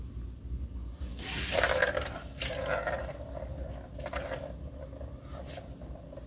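Plastic balls rolling and rattling in the circular tracks of a three-tier tower-of-tracks cat toy as a cat bats at them. There is a longer rolling run about one and a half seconds in, then a few shorter rattles and clicks.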